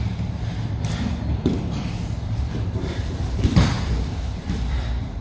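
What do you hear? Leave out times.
Two people grappling on gym mats: heavy breathing and scuffling, with a few thumps on the mats.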